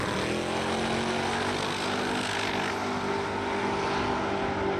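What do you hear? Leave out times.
Twin-turbocharged Ford Coyote V8 in a drag-race Mustang.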